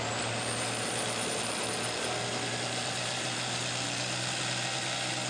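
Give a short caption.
International Harvester pulling tractor's engine run flat out under full load while dragging a weight-transfer sled, with a high whistle that climbs steadily in pitch.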